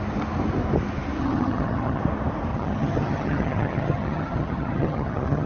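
Steady wind noise buffeting a moving microphone, with road traffic under it.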